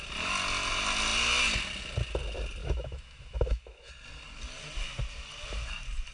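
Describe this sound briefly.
Enduro dirt bike engine revving up and down over and over under load on a steep, rocky climb, with clatter from the bike and rocks.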